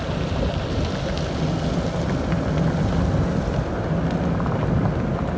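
Wind rumbling on the microphone, a steady low outdoor noise with no voice.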